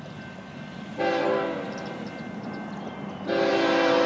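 Diesel locomotive air horn, a chord of several tones, sounding a short blast about a second in and then a long blast near the end.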